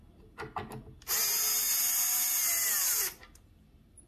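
Cordless drill/driver backing a Phillips-head screw out of wood: a few light clicks, then the drill runs at a steady whine for about two seconds and drops in pitch as it stops.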